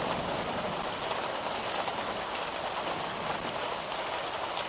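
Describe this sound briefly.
Steady rain falling, an even hiss of drops on a surface.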